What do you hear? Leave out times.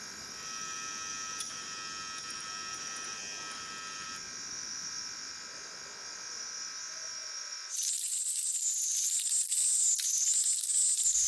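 Night insects: a faint, steady high chirring with several held tones.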